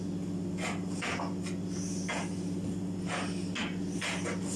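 A hand digging and pushing through sifted flour in a plastic mixing bowl: soft, brushing rustles, about nine of them at uneven intervals, over a steady low hum.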